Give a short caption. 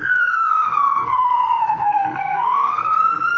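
Recorded emergency-vehicle siren played over the stage loudspeakers.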